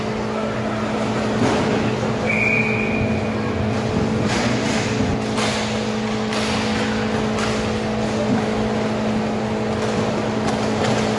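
Roller hockey play in a rink: sharp clacks of sticks and puck against the floor and boards come at irregular moments over a steady hum. A short high tone sounds about two and a half seconds in.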